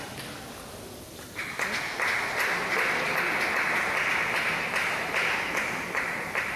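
Spectators applauding at the end of a table tennis point. The applause breaks out about one and a half seconds in, holds steady and stops near the end. A few sharp knocks of the rally come before it.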